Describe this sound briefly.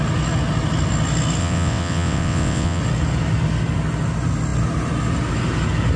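P. Charoen Phatthana rice combine harvester's engine running steadily under load as it cuts lodged rice.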